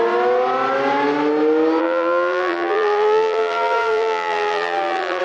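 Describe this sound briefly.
ACA P-50 rotating electromechanical siren sounding the attack signal.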